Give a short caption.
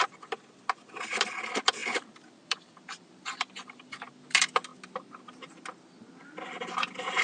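Spokeshave blade shaving a wooden canoe stem.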